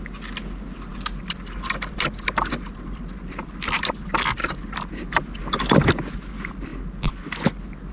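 Small clicks and rustles of fingers handling wires, connectors and plastic parts inside an opened RadioMaster TX16S radio transmitter case, with one sharp click about seven seconds in.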